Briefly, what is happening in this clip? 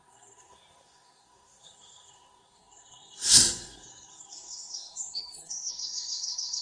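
Birds chirping in bursts of quick high trills, with a few sharp clicks and two dull thuds in between.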